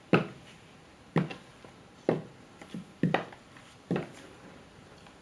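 Clear acrylic platform high-heel mules striking a hard tiled floor in walking steps: five sharp clacks about a second apart, the fourth a doubled click, stopping about four seconds in.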